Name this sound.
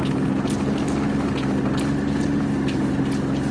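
engine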